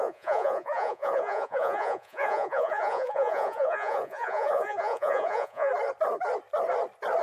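Several hounds barking at the foot of a tree, a fast, overlapping chorus of short barks, two or three a second, without a pause: the treeing bark of hounds that have run their quarry up the tree.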